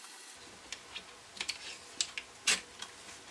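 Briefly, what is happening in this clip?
Box-cutter blade scraping and sawing through a paperboard drink carton, in short, irregular strokes with small clicks.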